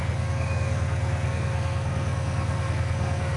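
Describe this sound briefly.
Class 68 diesel-electric locomotive idling at a standstill, its Caterpillar V16 engine giving a steady low drone with a constant hum on top.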